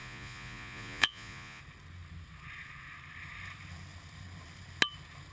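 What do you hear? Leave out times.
Wind rushing over an action camera's microphone during a freeride descent on snow, a steady low rumble with the hiss of snow sliding underfoot.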